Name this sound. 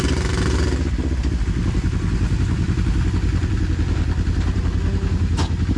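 UTV engine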